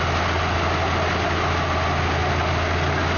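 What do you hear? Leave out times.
Heavy diesel engine of an earthmoving machine running with a steady low drone.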